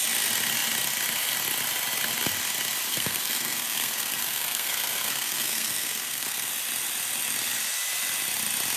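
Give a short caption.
Electric chainsaw running steadily as its chain cuts into the top of a wood stump, a constant motor whine under the cutting noise.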